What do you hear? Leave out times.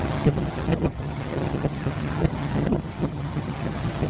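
Hurricane-force wind gusting hard against the microphone, over the steady rush of storm-surge floodwater.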